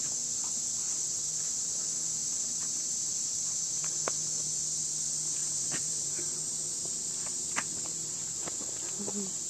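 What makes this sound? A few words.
insects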